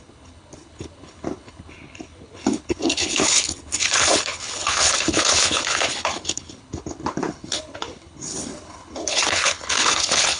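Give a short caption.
Sheet of origami paper rustling and crinkling as it is folded by hand and its creases pressed flat, in irregular bursts with short pauses between.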